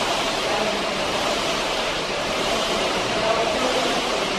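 Dragon boat paddle ergometer's flywheel whirring steadily under continuous hard paddle strokes.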